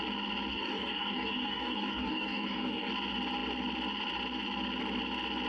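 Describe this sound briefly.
Vertical milling machine cutting the inside opening of a T6 turbo exhaust flange with an end mill: a steady, unbroken drone of the spindle and cutter working through the metal.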